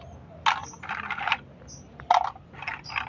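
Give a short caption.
Hard plastic toy animal parts clicking and clattering as they are picked through and set down on hard ground: a string of separate sharp knocks, some in short rattling clusters.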